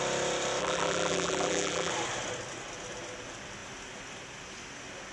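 Filter bag sewing machine running with a steady motor hum, stopping abruptly about two seconds in, after which only a quieter background hiss remains.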